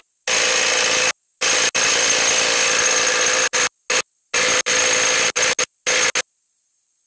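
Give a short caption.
DeWalt DCF894 20V XR brushless mid-range impact wrench hammering a socket on a bolt in a wooden beam, run in a dozen or so trigger pulls of different lengths that each start and stop abruptly.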